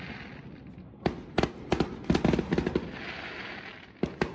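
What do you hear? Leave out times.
Aerial fireworks bursting: a string of sharp bangs and crackles.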